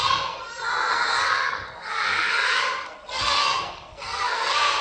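A class of young children chanting in unison, one long shouted syllable about every second, counting out a team's score aloud.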